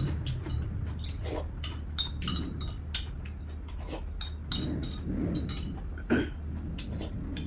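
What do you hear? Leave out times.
Metal chopsticks and spoon clinking and scraping against ceramic bowls and plates while eating, in many short, irregular clinks, some with a brief ring.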